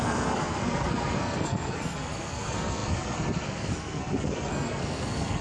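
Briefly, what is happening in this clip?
Steady road traffic noise from cars and trucks passing on a busy highway.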